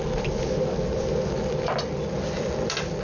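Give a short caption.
Adana kebab skewers sizzling on a charcoal grill over a steady low hum.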